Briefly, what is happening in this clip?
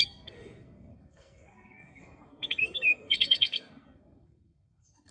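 Ruby-throated bulbul (kutilang emas) calling.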